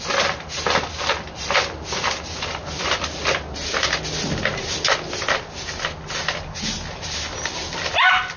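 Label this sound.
sweeping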